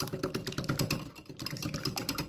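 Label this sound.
whisk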